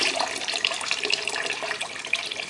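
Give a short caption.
Water running and splashing steadily, pumped by a 12 V DC mini submersible pump.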